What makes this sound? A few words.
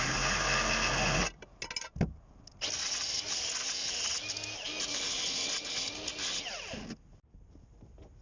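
power tool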